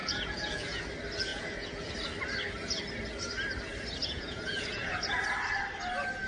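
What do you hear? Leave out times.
Many birds chirping and calling at once, faint, over a steady low outdoor hum.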